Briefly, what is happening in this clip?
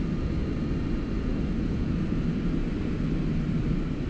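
Motorcycle engine heard from the rider's seat.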